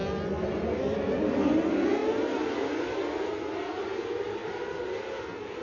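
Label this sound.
race cars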